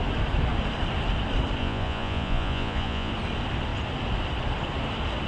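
Wind buffeting the microphone, a heavy fluttering rumble over a steady outdoor background rush.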